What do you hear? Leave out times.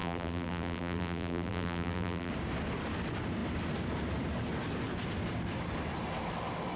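Express train running past at speed.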